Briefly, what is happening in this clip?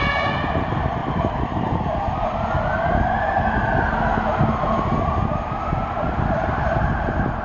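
Fire engine siren on an emergency run.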